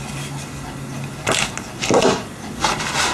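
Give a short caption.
Handling noise from an unboxing: a few sharp plastic clacks.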